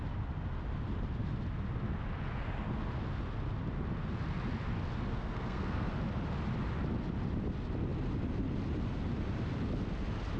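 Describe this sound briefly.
Wind rumbling on the microphone of a moving car, with road noise beneath.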